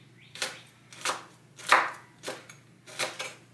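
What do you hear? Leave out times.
Kitchen knife chopping a serrano chile on a wooden cutting board.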